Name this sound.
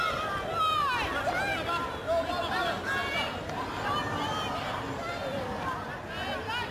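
crowd voices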